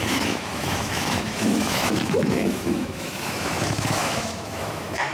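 Scratching of writing strokes as a derivation is written out, with brief low murmurs of a voice about two seconds in.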